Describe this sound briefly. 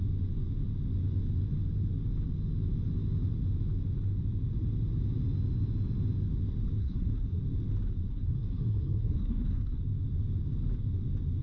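Dynamic WT9 light aircraft's engine and propeller heard from inside the cockpit: a loud, steady low drone that holds even throughout, with a faint steady high whine above it.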